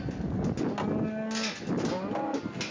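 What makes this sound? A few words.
cattle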